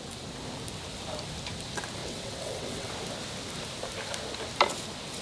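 Fish frying in hot oil: a steady sizzle with faint ticks and one sharp click about four and a half seconds in.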